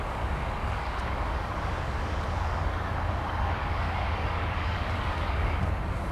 Petroleumhavenweg, Amsterdam, Nederland - Wasted Sound Petroleumhaven
With the wasted sound project, I am looking for sounds that are unheard of or considered as noise.
Noord-Holland, Nederland, 6 November 2019, 14:12